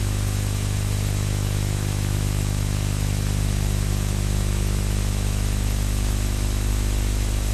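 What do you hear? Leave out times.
Steady hiss with a low hum and a faint high whine, unchanging throughout, with no other sound.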